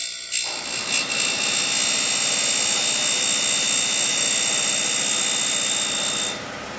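DAREX E90 end mill sharpener grinding the secondary clearance angle on an end mill's flutes: a steady, high-pitched grinding hiss starts about half a second in. Near the end it cuts off, leaving a quieter steady running noise from the machine.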